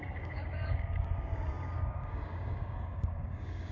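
Low, uneven rumble of wind buffeting the microphone in an open field, with a few faint high chirps in the first second.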